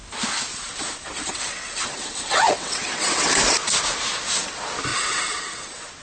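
Fabric rustling and a zipper being pulled, with fine ratcheting from the zipper teeth late in the stretch. There is also one short, louder sound that falls in pitch about two seconds in.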